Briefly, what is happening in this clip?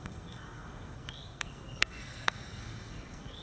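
Outdoor ambience with birds calling.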